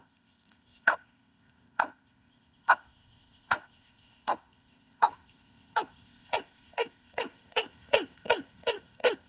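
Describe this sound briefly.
Watercock calling.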